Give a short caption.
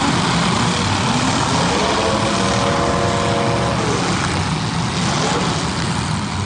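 Engines of several full-size demolition derby cars running and revving, their pitch rising and falling again and again over a steady loud din.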